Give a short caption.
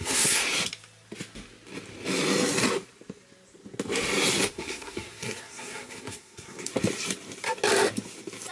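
A cardboard subscription box being torn open and its packaging handled.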